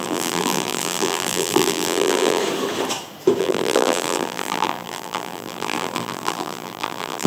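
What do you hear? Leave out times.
Cardboard packaging being opened and handled: irregular scraping and rustling of cardboard with many sharp taps and knocks.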